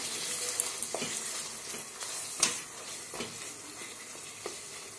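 Mashed tomato sauce sizzling in hot oil in a pan while a wooden spatula stirs it, with a few sharp scrapes and taps of the spatula against the pan, the loudest about two and a half seconds in.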